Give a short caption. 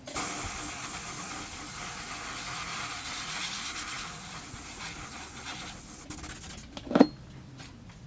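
Small hand tools and parts being handled and set down on a glass-topped workbench: scattered sharp clicks and light knocks.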